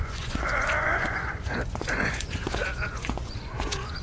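A man's pained, wavering moan, one longer cry followed by several shorter ones.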